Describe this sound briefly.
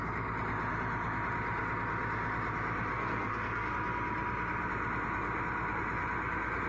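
Crawler bulldozer's diesel engine running steadily while the dozer pushes soil with its blade.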